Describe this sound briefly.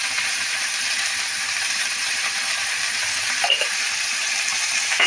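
Chopped radish greens frying in oil in a steel karahi, a steady sizzle.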